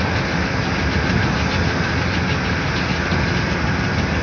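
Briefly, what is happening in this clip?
Steady rumble of heavy construction machinery and road traffic, with diesel engines running continuously.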